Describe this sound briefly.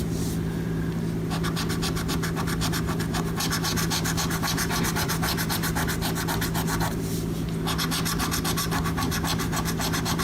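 A coin scratching the silver latex coating off a scratch-off lottery ticket, in fast repeated strokes, faint.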